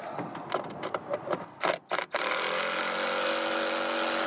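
A few sharp knocks and clicks, then a cordless drill starts about two and a half seconds in and runs steadily, driving a screw to fasten a wooden bait hive to a wooden sign board.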